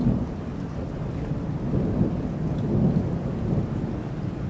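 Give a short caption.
Steady rain falling.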